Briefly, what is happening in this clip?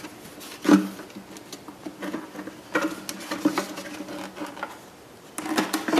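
Hard plastic headlight housing and trim bezel being handled and worked apart: irregular clicks, knocks and rubbing.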